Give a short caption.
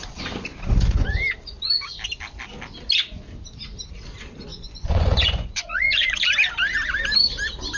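Budgerigars chirping and chattering in many short calls throughout, with a few loud bursts of wing flapping.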